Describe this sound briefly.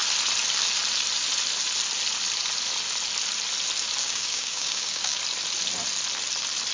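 Chopped coriander leaves sizzling in hot oil with fried green chillies.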